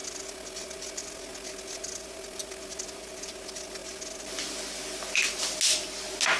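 Pen scratching faintly on paper as it writes, then several short sharp clicks near the end as the pen is capped, over a steady low hum.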